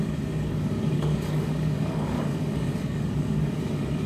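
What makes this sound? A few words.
forge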